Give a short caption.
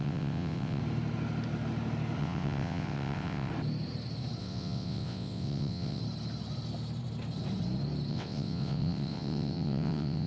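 Off-road trucks' engines running at low revs while crawling over rock, a steady engine hum.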